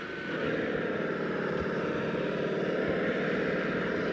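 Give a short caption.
Electric RC rock crawler's motor and geared drivetrain whining steadily as the truck drives, with small rises and falls in pitch.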